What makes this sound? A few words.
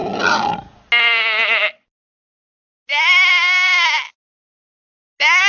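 sheep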